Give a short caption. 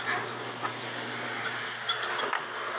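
Chickens clucking in a few short, scattered calls over a steady background hiss.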